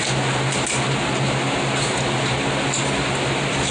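A few sharp clicks and cracks of snow crab leg shells being broken open and eaten, over a steady low background hum.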